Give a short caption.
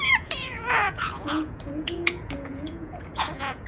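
Budgerigar chattering and warbling at its reflection in a mirror: an irregular run of quick chirps, squeaks and rising and falling whistled notes with short pauses between them.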